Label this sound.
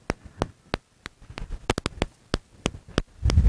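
footsteps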